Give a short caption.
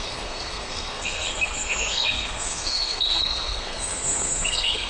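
Small songbirds giving short, high chirps and calls, some sliding downward, scattered throughout over a steady background hiss.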